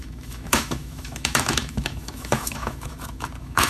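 A folded paper card rustling as it is handled with a plastic Blu-ray case. There are two sharp clicks, one under a second in and a louder one near the end.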